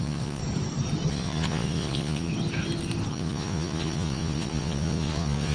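Long-tailed macaques: faint short squeaks and a few light ticks over a low steady rumble.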